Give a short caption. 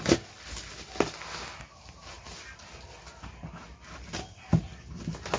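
Scissors snipping and tearing through black bubble wrap and packing tape, with plastic crinkling and irregular clicks and rustles.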